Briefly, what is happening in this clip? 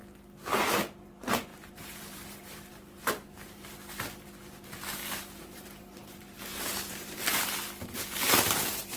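Plastic stretch wrap and bubble-wrap packaging crinkling and tearing as a parcel is cut open, in irregular rustling swishes with a few short sharp clicks, over a faint steady hum.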